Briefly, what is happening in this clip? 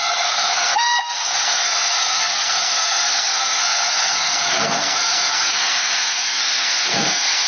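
Southern Railway 'King Arthur' class 4-6-0 No. 30777 'Sir Lamiel' starting a train.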